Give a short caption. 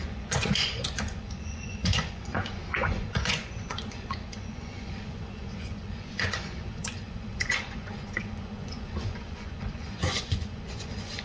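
Hands kneading and rubbing a wet spice marinade into whole raw chickens in a plastic basin: faint, irregular wet squelches and clicks.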